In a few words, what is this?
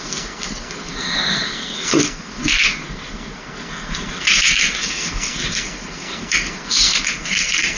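fabric rustling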